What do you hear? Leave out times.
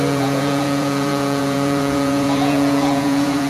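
A container ship's electro-hydraulic steering gear running with its pump on, a steady machine hum made of several pitched tones. Some of the higher tones fade out and return a few times while the tiller swings the rudder.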